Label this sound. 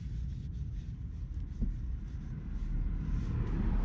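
vehicle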